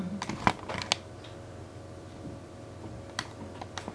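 A few sharp light clicks in a small room: three in the first second and two more near the end, over a faint steady hum, after a brief vocal 'hee' at the start.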